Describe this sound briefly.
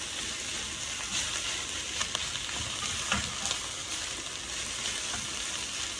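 Fried rice with fish and vegetables sizzling in a deep metal frying pan while a wooden spoon stirs it, with a few sharp clicks where the spoon knocks against the pan.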